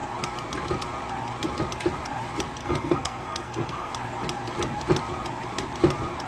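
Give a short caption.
KitchenAid Artisan stand mixer kneading bread dough: a steady, slightly wavering motor whine, with irregular soft knocks as the dough turns and hits the bowl.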